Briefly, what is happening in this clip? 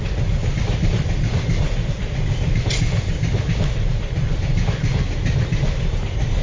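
Passenger coaches of an Indian Railways express train rolling past: a steady low rumble with wheels clicking over the rail joints and a few sharp metallic clicks.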